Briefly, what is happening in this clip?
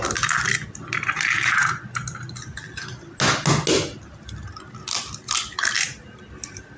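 Eggs cracked one after another into a glass bowl.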